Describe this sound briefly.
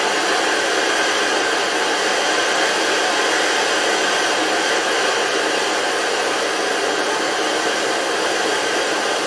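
Two gas torches, one on a yellow MAPP-gas cylinder, burning with a steady, unbroken hiss as their flames heat a steel plane blade for hardening.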